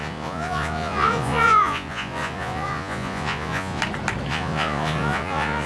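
Children's high voices calling out and chattering, loudest about a half to one and a half seconds in, over scattered short sharp knocks and a steady low hum.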